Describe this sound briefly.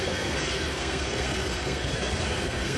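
Freight train of covered hoppers and tank cars rolling past: a steady rumble and clatter of steel wheels on rail.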